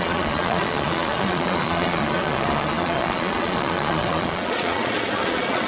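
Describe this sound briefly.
Metal lathe turning a steel gear blank, the cutting tool shaving the spinning disc with a continuous scraping, grinding noise over the machine's running.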